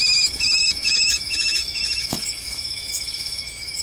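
Night chorus of crickets and other insects chirring steadily. A louder pulsed chirping call repeats about four times in the first two seconds, each one fainter than the last. There is a single soft click a little past the middle.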